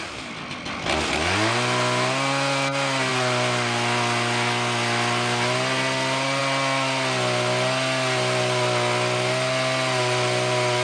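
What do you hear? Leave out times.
Chainsaw running under load as it rips lengthwise through a log in an Alaskan chainsaw mill. It runs loud and continuous.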